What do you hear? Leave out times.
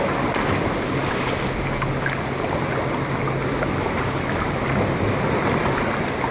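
Tandem sit-on-top kayak being paddled: paddle blades dipping and dripping and water moving along the plastic hull, a steady wash of sound with small scattered splashes. A faint low hum comes and goes.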